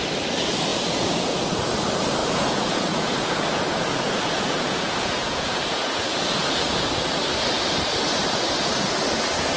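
Small waves washing onto a sandy beach: a steady surf hiss that fades out near the end.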